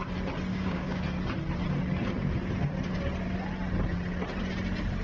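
JCB backhoe loader's diesel engine running steadily as its arm pushes down a brick wall, with some clattering of falling bricks.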